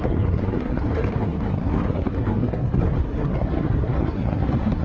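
Wind rushing over the microphone of a paraglider pilot's camera in flight: a loud, steady, low rumbling rush, easing briefly near the end.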